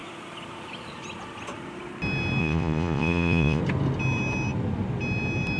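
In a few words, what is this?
seatbelt chime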